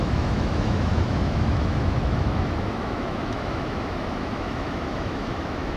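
Wind rumbling on the microphone over the steady wash of surf. The low wind rumble eases about halfway through, leaving the even hiss of the waves.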